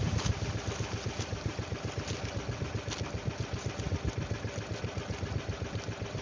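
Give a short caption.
Small engine of an outrigger fishing boat running steadily at low speed with an even throb.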